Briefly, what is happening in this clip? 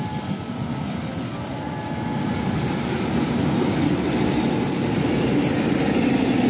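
A passenger train running past on the tracks.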